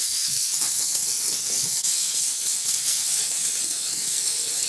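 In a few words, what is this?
spray hiss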